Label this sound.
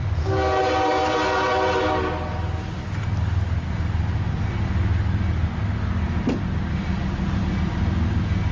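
train horn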